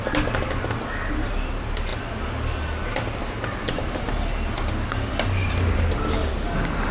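Computer keyboard keys clicking in scattered single strokes as text is typed, over a faint low hum.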